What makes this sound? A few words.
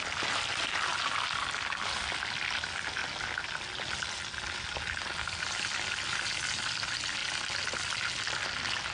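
frying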